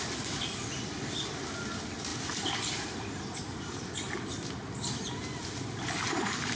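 Wet outdoor ambience with a steady hiss, scattered short high chirps and faint clicks, and a louder burst of noise about six seconds in, as a young monkey wades through a muddy puddle.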